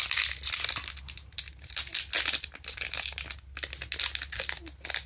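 One Piece card game booster pack wrapper being torn open and crinkled, in irregular bursts of crackling and rustling.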